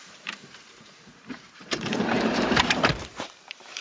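Camera handling and fabric rustling: a few light knocks, then a loud rumbling rustle about two seconds in that lasts about a second and a half.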